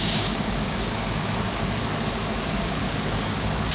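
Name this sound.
spray gun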